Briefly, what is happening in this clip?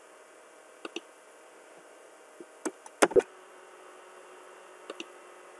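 Sharp clicks of a computer mouse button, a dozen or more scattered irregularly, several in quick pairs, over a faint steady electrical hum.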